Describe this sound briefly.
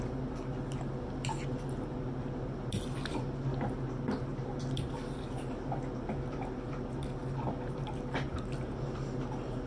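A person chewing soft, cheese-sauced vegetables close to the microphone, with scattered wet clicks and smacks of the mouth, over a faint steady hum.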